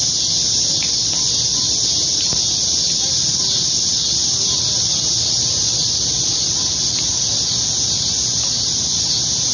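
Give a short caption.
A steady, high-pitched chorus of insects.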